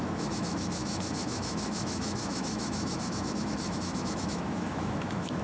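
Wax crayon rubbing back and forth on paper as an area is coloured in, a faint run of quick, even scratchy strokes that stops about three-quarters of the way through, over a steady low hum.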